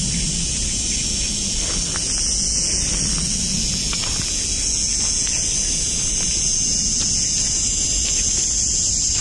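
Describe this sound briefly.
Steady high-pitched chorus of insects, with a low rumble beneath it.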